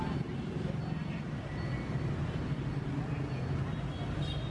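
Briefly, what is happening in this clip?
Steady street traffic noise from passing motor vehicles, a continuous low rumble, with people talking in the background.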